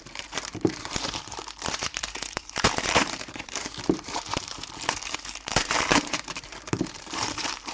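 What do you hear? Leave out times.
Foil trading-card pack wrappers crinkling in a dense run of sharp crackles as they are handled and opened by hand.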